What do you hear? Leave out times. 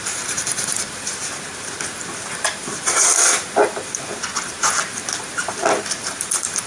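Hands handling a small card model building on a desk: irregular scratches, taps and paper rustles as the walls and tabs are pressed and turned.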